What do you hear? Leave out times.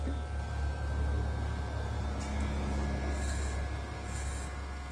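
Electric hair clippers running with a steady buzz while cutting hair, with scattered small clicks.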